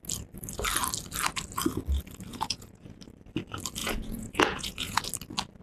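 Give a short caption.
Close-miked biting and chewing of crispy fried chicken: a steady run of irregular sharp crunches and crackles as the breading breaks up in the mouth.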